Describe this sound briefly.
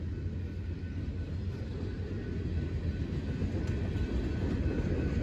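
Norfolk Southern diesel freight locomotive blowing its multi-note air horn for a grade crossing.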